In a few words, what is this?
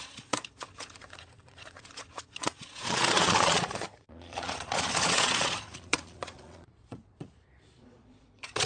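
toy cars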